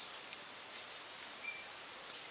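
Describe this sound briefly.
A steady, high-pitched insect chorus that runs on unbroken, with a few faint short chirps here and there.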